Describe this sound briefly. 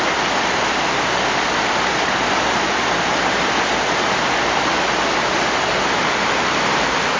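A rocky mountain stream rushing steadily over boulders.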